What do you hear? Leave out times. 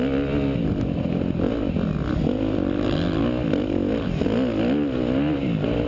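Dirt bike engine riding a motocross track, its revs rising and falling continuously with throttle and gear changes.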